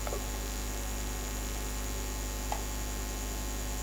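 Steady low electrical mains hum on the microphone recording, with two faint clicks, one shortly after the start and another about two-thirds of the way through.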